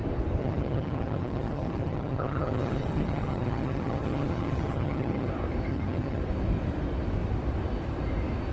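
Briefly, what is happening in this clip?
Steady jet-engine rumble of an arriving Airbus A330-300 twinjet, with no clear rise or fall.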